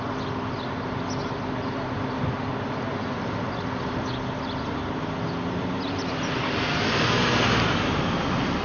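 Street traffic ambience: a steady low engine hum with faint high chirps, and a car driving past about seven seconds in, its noise swelling and then fading.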